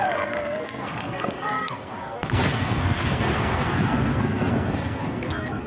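An aerial firework goes off with one sharp bang about two seconds in, followed by a long noisy rumble that fades over about three seconds.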